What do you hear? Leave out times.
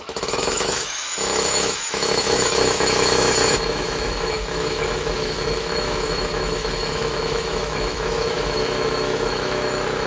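Jackhammer hammering loud and continuously.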